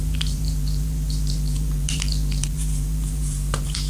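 Small hard-plastic clicks and ticks as a toy stamp and its cap are handled, with two sharper clicks about two seconds in and near the end. Under them runs a steady low hum from a pet cat in the background.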